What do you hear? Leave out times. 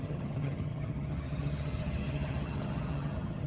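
Autorickshaw's single-cylinder engine running steadily as it drives along, heard from inside the cab.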